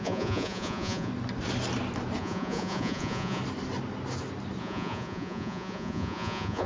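Plastic trim removal tool prying at a car door's plastic interior trim panel: a sharp click about a third of a second in and another near the end, with a brief scrape at the very end, over a low steady hum.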